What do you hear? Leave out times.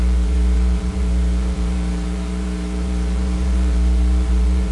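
Steady electrical mains hum and buzz with light hiss.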